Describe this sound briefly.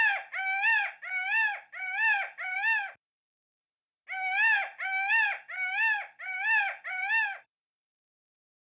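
Peacocks calling: four bouts of five or six short, arching calls in quick succession. Two longer, falling calls come in between the bouts.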